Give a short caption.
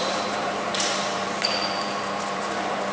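Badminton hall ambience: a few light taps and a short high squeak, typical of court shoes and play on the court, over a steady low hum.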